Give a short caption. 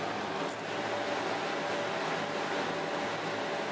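Steady machine hum of aquarium equipment: an even whirring with several steady tones underneath.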